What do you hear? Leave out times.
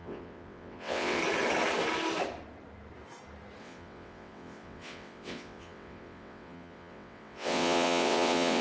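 Cordless drill boring holes into a black metal tubing frame.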